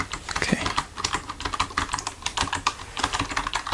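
Typing on a computer keyboard: a steady, uneven run of key clicks in quick succession.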